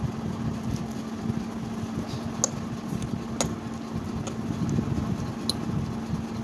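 Steady low rumble with a constant hum, with a few sharp clicks of a steel fork against a ceramic plate as ripe bananas are mashed.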